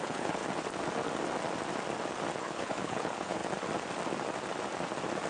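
Steady heavy rain falling on a plastic tarp and grass, with rainwater running off the tarp's corner in a stream into a part-filled plastic bucket.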